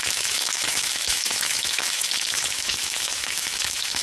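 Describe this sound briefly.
Food frying on a hot flat-top griddle: a steady high hiss dotted with many sharp crackling pops.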